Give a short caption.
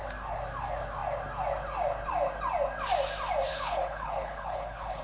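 A siren-like sound.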